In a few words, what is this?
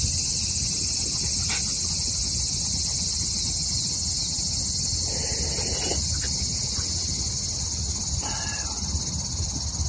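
cicadas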